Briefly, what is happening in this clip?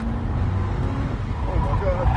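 A Ford Crown Victoria police car driven hard, heard from inside the cabin: the engine and road rumble run throughout.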